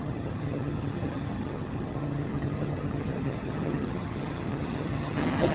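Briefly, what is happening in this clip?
Caterpillar 395 hydraulic excavator running steadily while loading rock into a dump truck.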